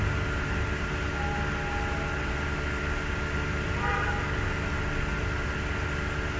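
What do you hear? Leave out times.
Steady low background hum with a constant thin high tone over it.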